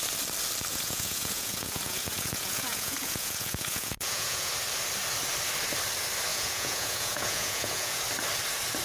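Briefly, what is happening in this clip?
Pork pieces and minced garlic frying in hot oil in a pot.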